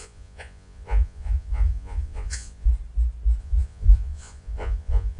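Drawing by hand: a run of short, scratchy strokes of a writing tool on a surface, one after another at an uneven pace, with dull low thumps as it presses down.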